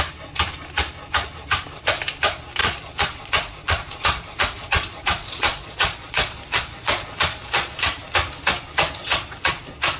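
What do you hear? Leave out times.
Chef's knife slicing a bunch of green onions thinly on a wooden cutting board.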